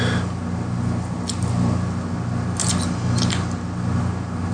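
Computer mouse clicking: a single click about one and a half seconds in, then two quick pairs of clicks around the middle, over a steady low hum.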